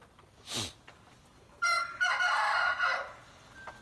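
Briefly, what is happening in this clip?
Pigeons cooing softly and a brief whoosh of wings.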